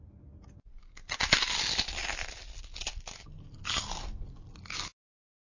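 Loud crunching of a bite into a crispy fried rice square, followed by a few more crunchy chews in bursts. It starts about a second in and cuts off suddenly about four and a half seconds in.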